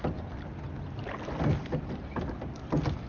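Oars of a small rowing boat being worked through the water, a series of irregular splashes and knocks over a steady low background, loudest about one and a half seconds in and again near the end.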